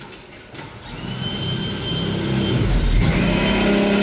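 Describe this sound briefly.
Power drill cutting a hole in an electrical pull box. The motor runs hard in a sustained whine and eases off briefly several times as the cut goes on.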